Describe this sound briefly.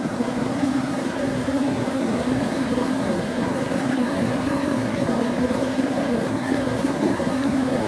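Carrier Infinity high-efficiency gas furnace running with its four burners lit and the inducer motor going: a steady hum with a rushing noise.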